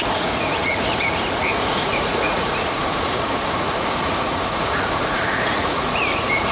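Small songbirds calling, a scatter of short high chirps and sweeping notes, over a steady outdoor hiss. Two sharp clicks come just after the start.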